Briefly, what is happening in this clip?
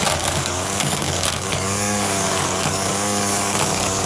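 Tolsen 87372 cordless battery string trimmer cutting grass: a steady electric-motor whine over the hiss of the spinning line, its pitch rising and falling over and over as the line bites into the grass and frees up again.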